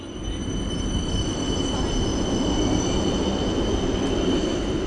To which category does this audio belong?
Sound effects > Vehicles